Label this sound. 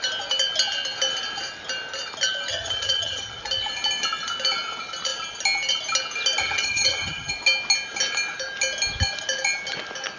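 goat bells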